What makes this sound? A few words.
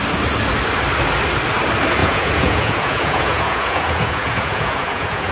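model train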